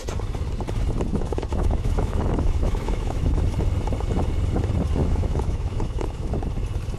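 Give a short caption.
Royal Enfield Himalayan's single-cylinder engine running at low revs as the motorcycle rides slowly over a rough gravel trail, with many small knocks and rattles from stones and the bike.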